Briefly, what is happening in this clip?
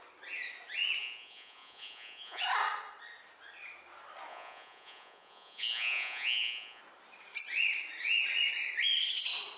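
Parrots calling.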